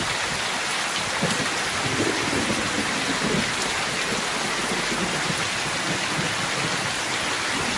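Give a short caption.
Heavy rain pouring steadily off a roof edge onto wet ground.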